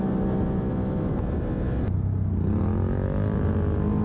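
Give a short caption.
Engine of an off-road side-by-side running on the move, its pitch rising and falling again and again as it accelerates and eases off over an uneven dirt trail.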